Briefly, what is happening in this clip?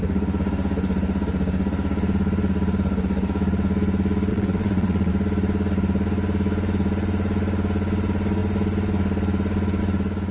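Suzuki DR650's single-cylinder four-stroke engine idling steadily just after catching on a cold start with a little choke, on freshly changed carburettor jetting and new spark plugs.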